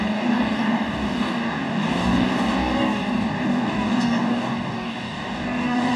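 A pack of pro stock side-by-side UTV racing engines running hard together, their engine note rising and falling as the cars accelerate and lift for the turns.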